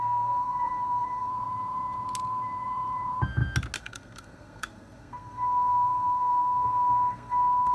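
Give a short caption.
Steady test tone near 1 kHz from a speed-test cassette playing in a Sony Walkman WM-EX85, its pitch showing the tape speed while the motor's speed trimmer is adjusted for a tape that runs a bit slow.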